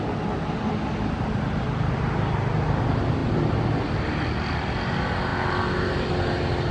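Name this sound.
vehicle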